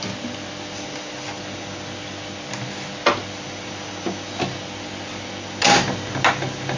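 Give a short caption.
Clicks and clunks from a 1963 Geloso G257 valve reel-to-reel tape recorder as its control keys are pressed and its lid is opened.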